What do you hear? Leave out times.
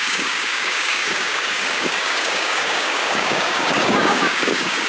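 Shallow river flowing over a stony bed: a steady rushing of water.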